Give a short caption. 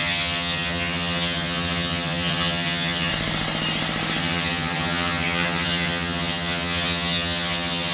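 Belt-driven circular sawmill blade (serkel) with its engine running steadily, cutting lengthwise through a waru log. The cutting noise swells in several stretches over the steady engine drone as the log is fed into the blade.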